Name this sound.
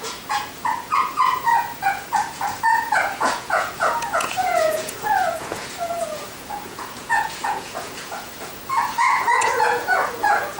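puppy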